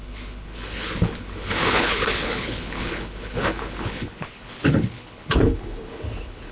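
A rustle, then the handle and sash of a roof window knocking and clunking as it is pushed open, with the loudest clunk about five and a half seconds in.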